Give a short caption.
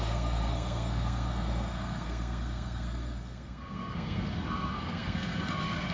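Diesel dump-truck engines running on the road.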